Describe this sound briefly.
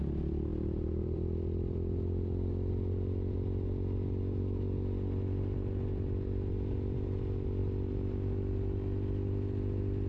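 Yamaha YFZ450R sport quad's single-cylinder four-stroke engine running under way at a steady cruise.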